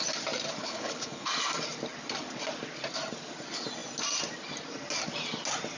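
Steel slotted skimmer and wire strainer scraping and clinking against an aluminium kadai while lifting fried boondi out of hot oil, over a faint sizzle of the oil. A few louder scrapes stand out, and the sound cuts off suddenly near the end.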